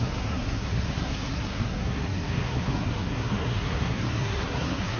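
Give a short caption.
Pacific surf breaking and washing up the sand in a continuous rush.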